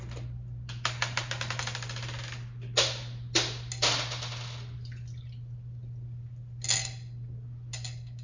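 Decorative pearl beads clicking and rattling as they are handled against glass: a quick run of dense clicks, then three sharp clinks with a short ring, then two single clicks. A steady low hum runs beneath.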